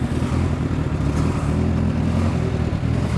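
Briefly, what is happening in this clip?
Suzuki GSX750F motorcycle's inline-four engine running under way, heard from the saddle.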